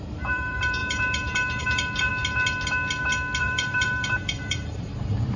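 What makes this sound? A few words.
crossing bell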